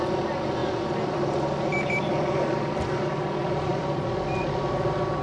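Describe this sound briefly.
Steady hum of idling vehicle engines, several pitches layered together and unchanging throughout, with a few faint clicks.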